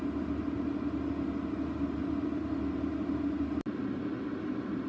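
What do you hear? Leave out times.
Airliner cabin noise in flight: a loud, steady drone of jet engines and airflow with a strong low hum.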